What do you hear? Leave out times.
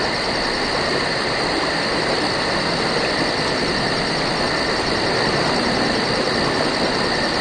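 Steady night chorus of crickets: a continuous, even trill with a fast pulsing high buzz above it.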